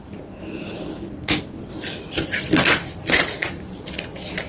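Tarot cards being handled: a few soft snaps and rustles as a card is drawn from the deck and laid on a wooden table, the sharpest click about one and a half seconds in and a cluster near the three-second mark.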